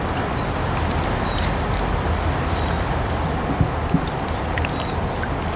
Pierce Road, Milford, Auckland, New Zealand - waterfowl on Lake Pupuke
Recording made while standing on the shore of Lake Pupuke
13 October 2020, 08:42